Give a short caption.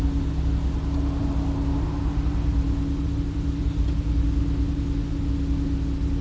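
A car idling while stopped in traffic, heard from inside the cabin: a steady low rumble with an even hum.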